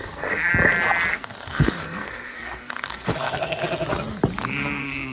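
Sheep bleating in a grazing flock: a high-pitched bleat about half a second in, then several more bleats, some lower and some higher, in the second half, with a few sharp clicks between them.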